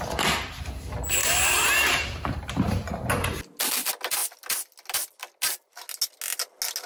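Cordless impact wrench hammering on a car's wheel lug nuts to loosen them, in a quick irregular run of short bursts through the second half.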